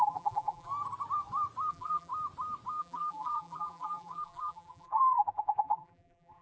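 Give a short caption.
Zebra dove (perkutut) cooing.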